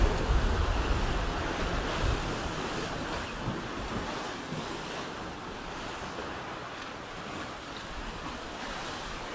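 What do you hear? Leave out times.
Wind and open-ocean waves rushing past a sailing trimaran, with wind buffeting the microphone.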